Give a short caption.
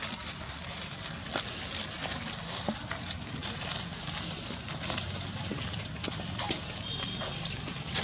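Scrambling and rustling in dry leaves over a steady high-pitched hiss.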